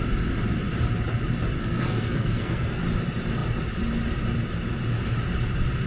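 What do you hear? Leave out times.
A long freight train of loaded container wagons rolling past on the rails: a steady rumble of wheels on track with a few faint clacks.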